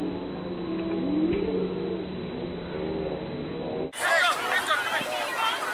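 Distant, muffled voices of players and spectators calling out, over a steady low hum. About four seconds in, the sound cuts abruptly to a clearer recording with louder shouts and calls.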